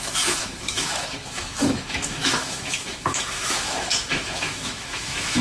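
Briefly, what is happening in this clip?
Eating sounds at a dinner table: chewing of crispy battered fried squash blossoms and chopsticks tapping on bowls and plates, in scattered small clicks.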